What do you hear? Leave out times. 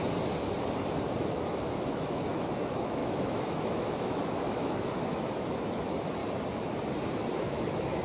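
Ocean surf breaking on rocks at the foot of a cliff, a steady wash that swells and eases gently.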